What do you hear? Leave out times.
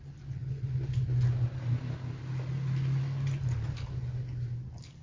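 Close mouth sounds of a person eating by hand: chewing and crunching raw vegetables and rice, with many small wet clicks and smacks.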